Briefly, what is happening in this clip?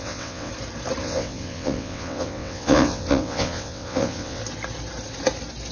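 Kitchen faucet running into a stainless steel sink while dishes are washed by hand, with clinks and knocks of dishes and a plastic container being handled, scrubbed and rinsed.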